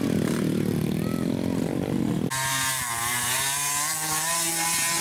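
Two-stroke trail bike engines revving, with a rasping note. About halfway through the sound changes abruptly to a higher engine note that wavers up and down.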